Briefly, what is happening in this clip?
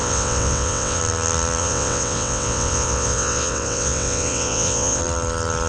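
A motor running steadily, an even pitched drone with a high whine over it.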